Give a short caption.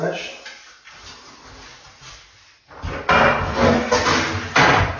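Loose vanity backsplash piece set down on the countertop and slid back against the wall.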